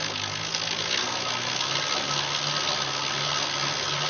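Bicycle chain and sprocket whirring as the rear wheel is turned at a normal cruising pace, back-driving a small 250 W electric motor used as a generator, with a low hum that shifts in pitch a few times.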